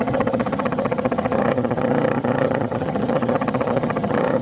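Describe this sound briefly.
Mahindra Moto3 racing motorcycle's 250 cc single-cylinder four-stroke engine, just started on a rear-wheel roller starter, running at idle through its open racing exhaust.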